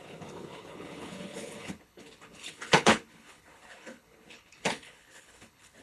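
Scissors working through packing tape on a cardboard shipping box: a scratchy rasping for about two seconds. Then two sharp snaps close together about three seconds in, and one more near five seconds.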